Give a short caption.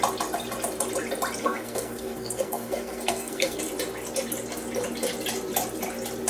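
Chicken broth poured from a carton into a slow cooker's stoneware crock: a steady splashing trickle of liquid, with small spatters throughout.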